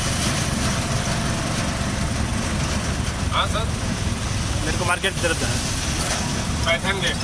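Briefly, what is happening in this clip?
Auto-rickshaw's small engine running as it drives through traffic, heard from inside the open cabin with road noise.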